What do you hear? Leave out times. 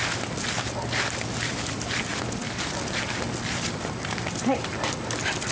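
Walking sounds of a person and two Jack Russell terriers on a concrete sidewalk: a constant patter of small clicks and steps over a low steady hum.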